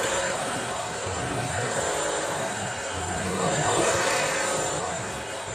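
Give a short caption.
Bissell CrossWave wet-dry floor cleaner running, vacuuming and washing a hard floor at once.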